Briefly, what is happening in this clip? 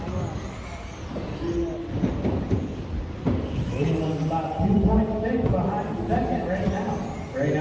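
Electric 2WD RC buggies racing on an indoor carpet track: motors whining up and down in pitch.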